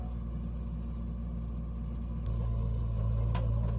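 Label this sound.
backhoe loader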